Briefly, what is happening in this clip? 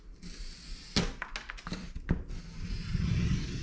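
Charcoal stick scratching and scraping over paper as lines are drawn.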